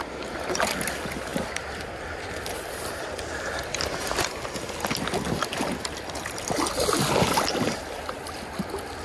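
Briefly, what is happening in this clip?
Shallow river rushing over a rocky bed.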